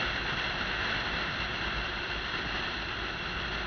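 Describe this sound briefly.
Steady road, wind and engine noise inside a truck cruising at highway speed.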